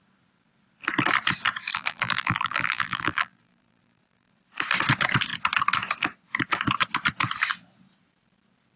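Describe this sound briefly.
Typing on a computer keyboard: three quick runs of keystrokes.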